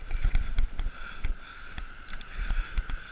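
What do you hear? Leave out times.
Uneven low rumbling of wind buffeting on the microphone of a bicycle-mounted action camera, with a steady hiss of the ride along a paved bike path.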